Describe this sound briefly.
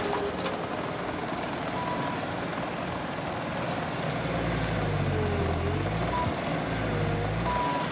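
Skid steer loader's diesel engine running under load as its grapple bucket digs out a post stump, the engine note rising and falling several times with the work. Short high beeps sound now and then.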